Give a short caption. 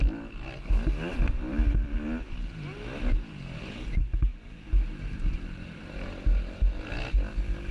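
Husqvarna TC250R motocross bike's engine revving up and falling back over and over as it is ridden hard around a dirt track, with heavy wind buffeting on the onboard microphone.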